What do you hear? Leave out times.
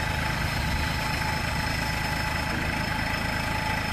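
Compact tractor engine idling steadily while the front loader's hydraulics move the bucket.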